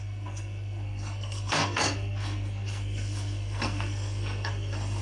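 Two quick clinks of cutlery on a plate about one and a half seconds in, over a steady low hum.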